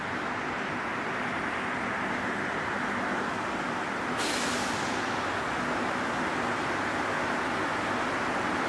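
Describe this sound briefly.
Montréal Métro Azur (MPM-10) rubber-tyred train coming into the station: a steady running noise that grows louder as it arrives.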